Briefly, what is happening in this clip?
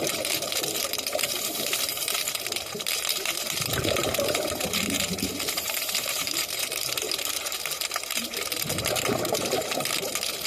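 Underwater sound of scuba divers' exhaled regulator bubbles, a rushing, gurgling wash that comes in bursts.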